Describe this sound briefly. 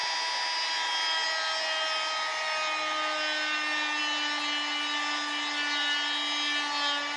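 Electric oscillating cast saw running with a steady high whine, its pitch wavering as the blade is worked along a leg cast to cut it off.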